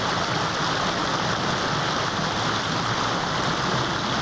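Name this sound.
weir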